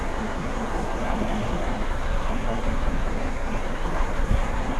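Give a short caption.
Aquarium air pump and bubbling sponge filter running: a steady hum with a hiss of rising air bubbles.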